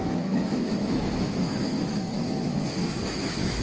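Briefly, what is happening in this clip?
Container freight train hauled by a JR Freight EF210-300 electric locomotive passing close by at speed: a loud, steady rumble of wheels on rail.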